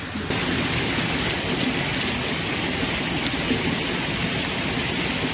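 Steady rushing of a mountain stream, with a few light clicks and crackles between about a half and two seconds in.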